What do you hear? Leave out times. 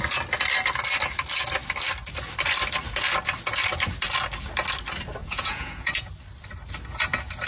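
Socket ratchet wrench clicking in quick runs as the clutch pressure plate bolts are tightened onto the flywheel, drawing the plate down to compress the new clutch disc. There are short pauses and two louder knocks.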